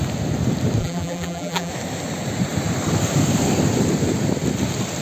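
Wind buffeting the microphone over the steady wash of rough, breaking surf on a stormy sea, in rain.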